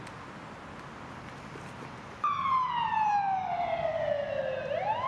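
Emergency vehicle siren wailing, starting abruptly about two seconds in over a steady hiss. One long tone falls slowly in pitch, then begins to rise again near the end.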